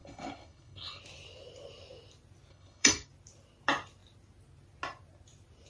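A metal spoon scooping ramyeon broth, clinking against the bowl three times about a second apart.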